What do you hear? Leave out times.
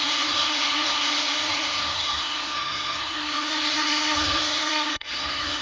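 Electric drill spinning a yellow polishing pad against the bare steel head of a sledgehammer, buffing it.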